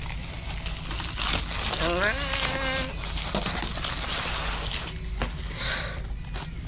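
Packaging being handled and pulled at, with scattered knocks and rustles. About two seconds in comes one brief rising, pitched squeal, and a sharp knock lands at the very end.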